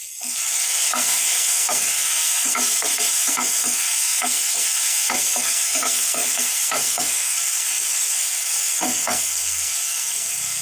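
Chopped tomatoes hitting hot oil in a frying pan of peas and onions, sizzling from about half a second in, while a steel spoon stirs and taps against the pan over and over. The sizzle eases slowly toward the end.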